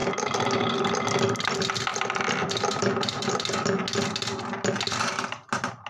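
Several marbles rolling and rattling around a grooved wooden funnel bowl and dropping through its centre hole onto the wooden track below, a dense clatter of small clicks that fades away about five and a half seconds in.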